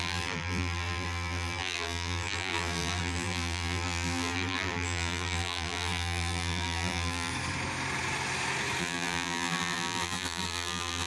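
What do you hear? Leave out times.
Tracked hydraulic excavator's diesel engine running steadily while the machine digs wet clay.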